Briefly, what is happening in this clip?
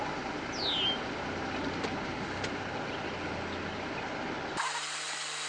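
Outdoor hiss and rumble with two short falling bird whistles.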